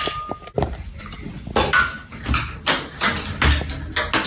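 A run of irregular clattering knocks, about a dozen in quick succession, with a brief high ping ringing near the start.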